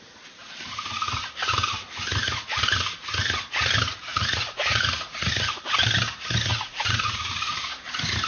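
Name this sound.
rubbing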